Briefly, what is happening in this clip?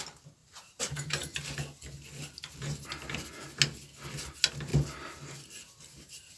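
Hand work on a small bench sheet-metal brake: a steel patch being slid into place and the clamp screws turned down, giving light metal-on-metal scraping and scattered clicks and knocks.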